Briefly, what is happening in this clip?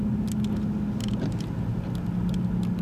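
A car engine running with a steady low hum, its pitch drifting slowly up and down as the revs change, heard from inside the vehicle's cabin. A few faint clicks are scattered through it.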